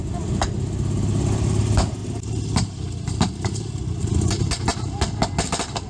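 Sharp cracks of blank gunfire from a re-enacted firefight, a few scattered shots at first and then many in quick succession from about four seconds in, over a steady low rumble of a military vehicle's engine running.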